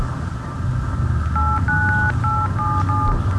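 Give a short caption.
Mobile phone keypad tones as a number is dialed: about ten short dual-tone beeps in quick, slightly uneven succession, over a low steady hum.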